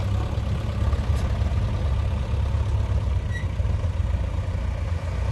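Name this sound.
backhoe loader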